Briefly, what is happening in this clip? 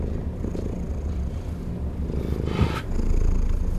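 Long-haired calico cat purring steadily.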